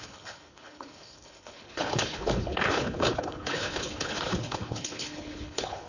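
Hands working a car wiring harness and its plastic connectors: irregular light clicks and rustles. They start about one and a half seconds in, after a faint start.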